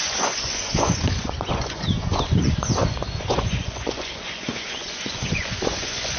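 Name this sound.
footsteps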